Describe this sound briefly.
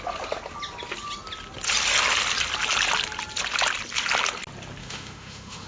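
Water poured from a jug into a metal bowl of cut napa cabbage and enoki mushrooms, splashing as a hand swishes the vegetables to wash them.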